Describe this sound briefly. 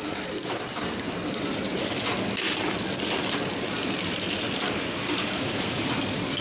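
Mini table-top flow wrap packing machine running, a continuous clatter of clicks with short high squeaks.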